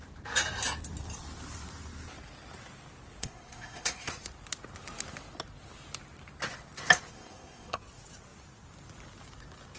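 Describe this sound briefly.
Handling of an electric heated vest and its USB cable.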